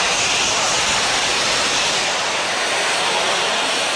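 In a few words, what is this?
jet suit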